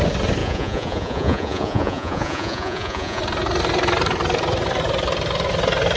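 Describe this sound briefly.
Helicopter rotor and engine running, a loud, steady chop with a rush of noise.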